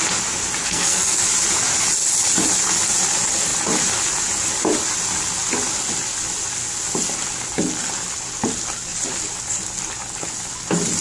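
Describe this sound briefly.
Pork and potatoes sizzling in a saucy wok over a gas flame, a steady hiss.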